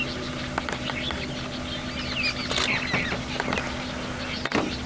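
Small birds chirping and calling in the background, with a few soft clicks and rustles and a sharper knock near the end, over a faint steady hum.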